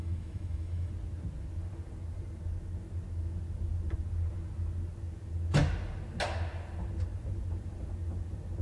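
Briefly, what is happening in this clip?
Elevator car travelling: a steady low hum of the drive throughout, broken by a handful of sharp clunks and clicks as the car runs in the shaft.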